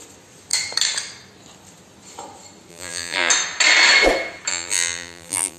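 A utensil clinking and knocking against a mixing bowl as parboiled potato wedges are seasoned: a few separate sharp clinks, then a longer scraping stretch about three to five seconds in.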